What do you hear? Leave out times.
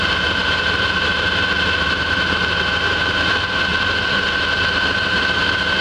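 A few light knocks and clicks.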